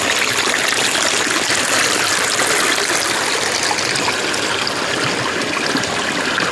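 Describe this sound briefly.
A small rocky forest stream flowing and splashing, a steady rush of water that grows slightly louder over time.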